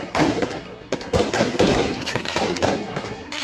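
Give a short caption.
Fireworks going off in a dense barrage.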